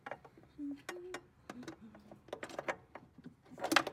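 Irregular small metallic clicks and taps as a bolt and hands work against the clutch master cylinder mount and the metal brake lines while lining up the mounting holes, with a louder knock near the end.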